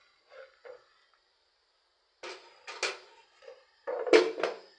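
Kitchen handling noise: a few faint clinks, then two loud bursts of knocking and scraping, the second about four seconds in and the loudest.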